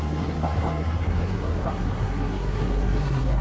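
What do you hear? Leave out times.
Heavy city traffic: a steady wash of car and bus engines and tyres, with engine tones drifting up and down.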